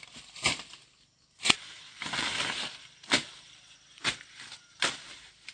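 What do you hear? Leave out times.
Long-handled brush-clearing blade chopping and slashing through undergrowth and cane-like stems.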